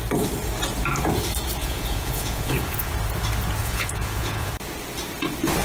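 A spoon stirring thick chickpea curry in a stainless steel pan, with a few soft, scattered taps and clicks against the pan. A light knock near the end as the glass lid goes onto the pan.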